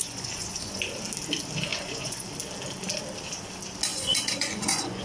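An egg sizzling as it fries in leftover fish-fry oil in a black wok, with scattered crackles and a quick cluster of sharp pops about three and a half seconds in.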